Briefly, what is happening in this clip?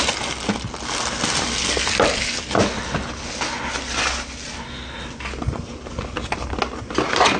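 Plastic wrapping on a sealed trading-card box crinkling and crackling as it is handled and pulled off.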